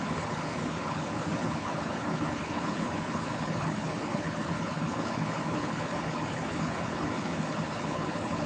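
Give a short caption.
Steady hum of an electric fan, an even whirring drone with a faint constant whine.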